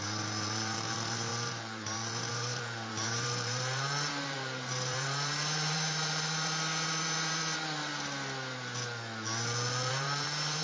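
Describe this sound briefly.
Motor scooter engine, exhausting through a chrome aftermarket silencer, revved up and down repeatedly with the rear wheel spinning free on its stand.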